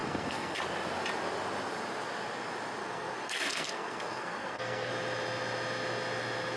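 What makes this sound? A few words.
shopping cart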